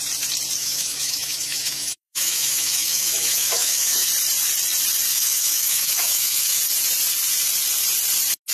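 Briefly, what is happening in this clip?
Onions, tomatoes and shredded chicken sizzling in hot oil in a frying pan, with a wooden spoon now and then scraping and stirring against the pan.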